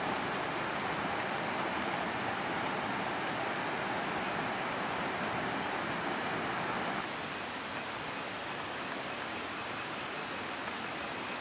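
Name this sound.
insects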